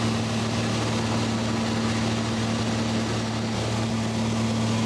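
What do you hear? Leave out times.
Cessna 182P's six-cylinder piston engine and propeller running steadily, heard from inside the cabin: a constant low hum over an even hiss.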